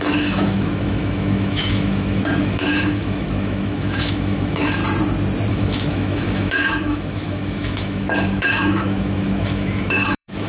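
A metal spoon scraping and clinking against a nonstick kadai as dry-roasted dried prawns are scooped out into a bowl: a dozen or so sharp clinks at irregular intervals over a steady low hum. The sound cuts out briefly near the end.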